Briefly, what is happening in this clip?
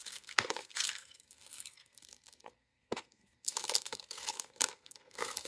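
Costume jewelry being handled by hand: irregular rustling and crinkling with several sharp clicks and clinks of metal and glass pieces.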